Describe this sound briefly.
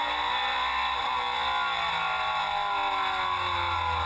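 In-car sound of a USAR Pro Cup Ford stock car's V8 engine at racing speed on a short oval.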